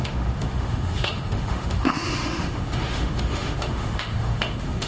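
Small metallic clicks and clinks of screws and a Phillips screwdriver on the metal fuel pump cover of a BMW K100's fuel tank, scattered irregularly over a steady low hum.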